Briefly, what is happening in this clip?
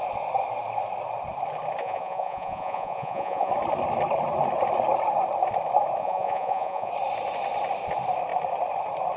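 Underwater ambience.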